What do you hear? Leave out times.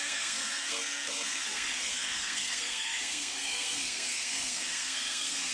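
Small handheld electric rotary tool running with a bit in the bolt holes of an aluminium tube, cleaning out corrosion; its motor pitch wavers up and down as the bit bites and eases off.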